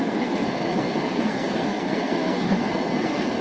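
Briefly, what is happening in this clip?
Shallow, fast mountain river rushing steadily over rocks and boulders.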